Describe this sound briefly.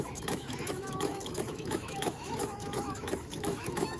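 Busy background chatter of many voices, children and adults talking at once, over a steady low hum.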